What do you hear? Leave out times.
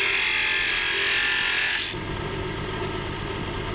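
Wood lathe motor running with a steady hum while a hand-held turning tool cuts the spinning wood spindle. The cutting gives a hissing scrape of shavings in long stretches, broken by several short pauses where the tool comes off the wood.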